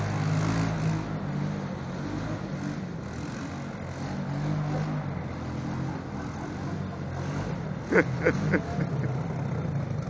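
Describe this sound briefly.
Small quad bike's engine running and revving as it is ridden back and forth.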